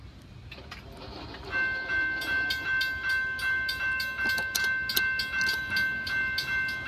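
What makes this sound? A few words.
crossing bell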